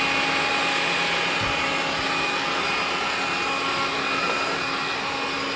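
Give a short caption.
AEG CX7-1-30EB cordless stick vacuum running steadily with its motorised floor brush turning, pushed over a parquet floor to pick up dirt: a steady rush of air with a motor whine.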